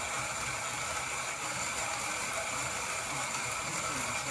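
Steady mechanical running noise, like a small motor, with a constant high whine over it.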